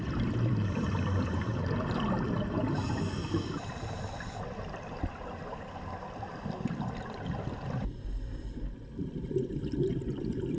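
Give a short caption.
Underwater sound of scuba divers breathing through regulators: a continuous low bubbling and gurgling from exhaled bubbles.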